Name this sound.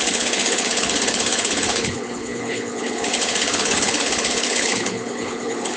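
sewing machine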